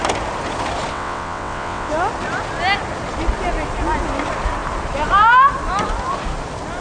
Bonneval-sur-Arc, France - Bonneval in the winter
Bonneval sur Arc in the Winter, snow field at 6pm, children playing and sledging
by F Fayard - PostProdChahut
Sound Device 633, MS Neuman KM 140-KM120